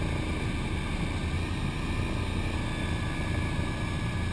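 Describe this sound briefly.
Cabin noise of an MBB Bo 105 twin-turbine helicopter in flight.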